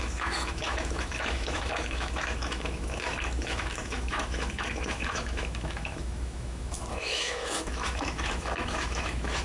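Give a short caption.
Close-miked eating of jokbal (braised pork trotters) and noodles: chewing with a dense run of small wet clicks and crackles, with the clink of a spoon and chopsticks against bowls and a metal tray.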